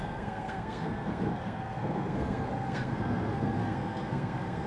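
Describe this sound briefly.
JR East 209 series 2100-subseries electric train running, heard from inside a passenger car: a steady rumble of wheels on rail with a thin motor whine and scattered clicks over rail joints.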